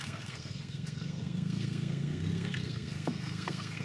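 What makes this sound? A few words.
engine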